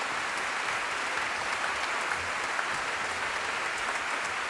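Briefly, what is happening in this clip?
Audience applauding to welcome a performer onto the stage.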